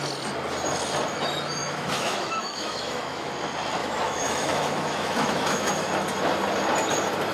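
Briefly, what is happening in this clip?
Crawler bulldozer working: its diesel engine running under load while the steel tracks clank with a thin, steady high squeal.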